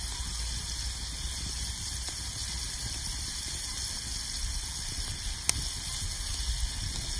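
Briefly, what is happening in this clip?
Meat sizzling on a hot stone slab over a wood fire: a steady frying hiss dotted with sharp pops and crackles.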